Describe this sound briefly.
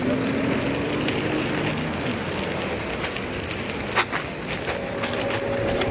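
Steady rough rumble and wind noise on a body-worn camera's microphone during a BMX ride, with a few sharp clicks and knocks and a faint hum that rises in pitch.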